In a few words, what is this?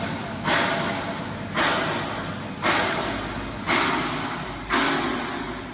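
thud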